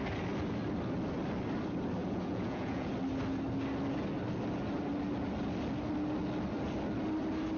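Loud running noise inside the motor car of an EN57 electric multiple unit as it accelerates. A whine from the traction drive climbs steadily in pitch as the train picks up speed.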